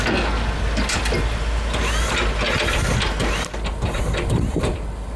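A pickup truck's engine running steadily, with irregular crunching and scraping strokes of snow over it.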